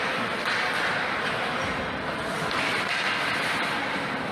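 Game noise in a large indoor venue: a steady wash of crowd noise with a few sharp knocks from play, about a second in and again near three seconds.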